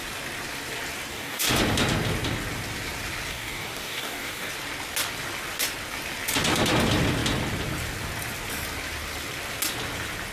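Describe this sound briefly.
Damascus push dagger slashing and stabbing a hanging watermelon: sharp, wet cuts into the rind.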